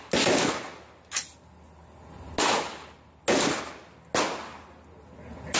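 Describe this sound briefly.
Saiga-12 semi-automatic shotgun firing slugs: a long string of about thirty sharp shots at an uneven pace, some in quick pairs, each trailing off in a short echo.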